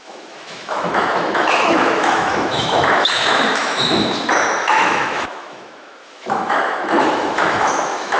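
Table tennis rally: the plastic ball clicking back and forth off the bats and table, with footwork on the wooden floor. It drops out briefly at the start and again about midway.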